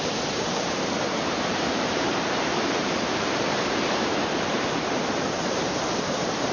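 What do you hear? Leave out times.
Waterfall running through a shell of ice and snow: a loud, steady rush of falling water.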